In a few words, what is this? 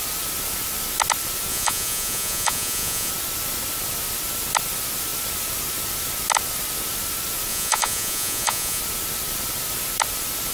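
computer mouse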